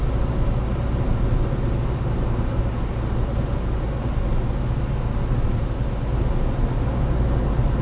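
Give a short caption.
Car driving along a road: a steady low rumble of engine and tyre noise that holds even throughout.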